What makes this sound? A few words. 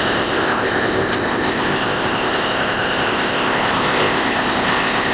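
weir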